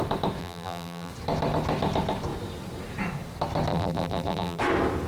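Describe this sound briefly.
Chalk on a blackboard drawing a row of coil turns.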